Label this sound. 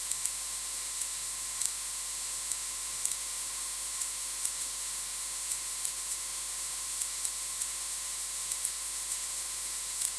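background hiss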